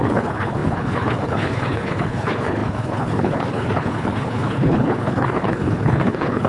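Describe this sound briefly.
Loud, steady wind rush on the microphone at highway speed on a Royal Enfield Hunter 350, over the even running of its single-cylinder engine.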